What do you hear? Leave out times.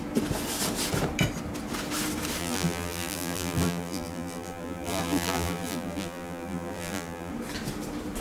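Hands handling plastic model-airplane parts and foam packing in a cardboard box: scattered clicks, light knocks and rustles.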